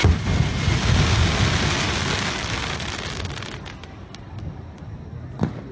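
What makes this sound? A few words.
fireworks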